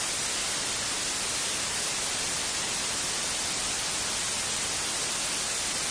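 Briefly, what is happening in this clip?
Loud, steady static hiss from a glitch 'raw data' track, raw data played back as audio, with no pitch, beat or change in level.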